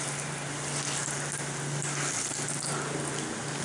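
Gulab jamun dough balls deep-frying in oil on a low flame: a soft, steady sizzle with scattered small crackles. A low steady hum runs underneath.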